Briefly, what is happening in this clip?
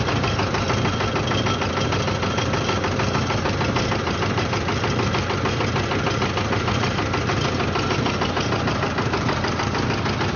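Engine driving a sewaiyan (vermicelli) extruding machine, running steadily with a fast, even beat as the machine presses out strands of dough.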